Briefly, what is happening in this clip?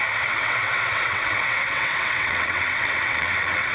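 Freefall wind rushing hard over a helmet-mounted action camera's microphone, a loud steady roar of air during an angle-flying skydive.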